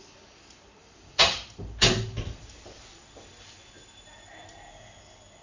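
Two sudden knocks or bumps, about a second and a half and one and a half seconds in, the second heavier and deeper, over faint room tone.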